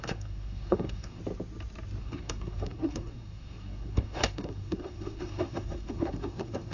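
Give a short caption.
Fiberglass heat wrap being wound by hand around a KTM 690 Duke exhaust downpipe: scratchy rustling and small taps of the pipe on the bench.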